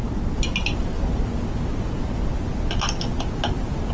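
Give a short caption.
Scattered small clicks and taps of a vape mod being handled as 18650 lithium-ion batteries are put back into it, coming in short clusters with pauses between.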